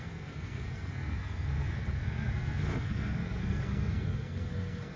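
Wind buffeting the camera microphone, a loud, unsteady low rumble.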